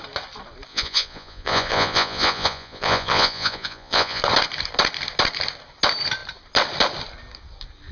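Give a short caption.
Handgun shots fired in rapid strings of several, with short pauses between strings, as a competitor runs a practical shooting stage.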